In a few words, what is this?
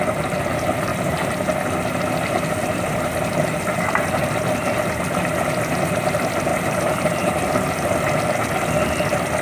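frying food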